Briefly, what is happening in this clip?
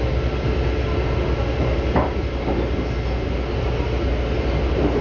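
Ride noise inside a moving diesel light-rail railcar: a steady low engine drone under the rumble of wheels on the track, with occasional sharp clacks from the rails.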